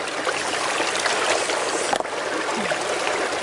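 Shallow stream flowing over rocks: a steady rush of running water.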